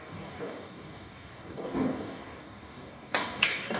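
A pool cue strikes the cue ball with a sharp click a little over three seconds in, followed about a quarter second later by a second, ringing click of the ball hitting another ball or the rail. Faint murmur of voices in the hall before the shot.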